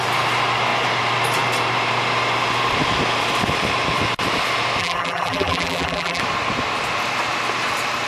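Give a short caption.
Bi-fold aircraft hangar door being raised on its steel lift cables by its electric winch: a steady mechanical running noise.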